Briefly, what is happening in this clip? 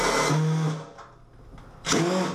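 Cordless drill-driver driving screws through the back of a medicine cabinet into the wall, run in short bursts: three spin-ups.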